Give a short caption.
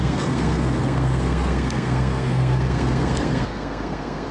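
A Class 222 Meridian diesel multiple unit running past the platform, loud, with a strong low hum from its engines.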